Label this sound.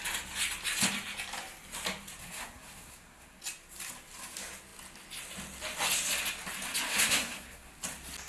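cardboard scratching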